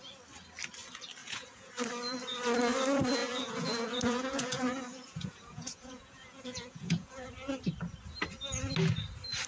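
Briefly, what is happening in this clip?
Honeybees buzzing around an open hive.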